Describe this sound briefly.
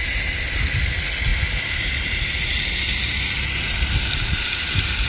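Pop-up lawn sprinkler heads spraying water.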